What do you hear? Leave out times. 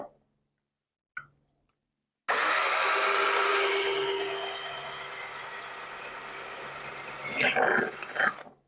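Cordless drill boring holes through the metal lids of glass jars, two runs.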